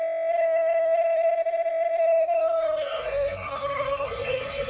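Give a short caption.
Federal Signal Thunderbeam (RSH-10) outdoor warning siren, its reflector disc broken, sounding the attack signal.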